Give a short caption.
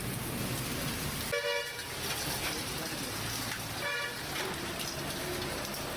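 Steady street traffic noise with vehicle horns honking.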